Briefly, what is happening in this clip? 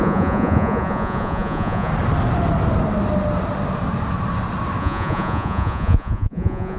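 Steady road noise of a car driving on a highway, tyres and engine.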